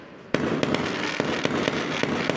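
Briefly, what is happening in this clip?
Aerial fireworks bursting overhead.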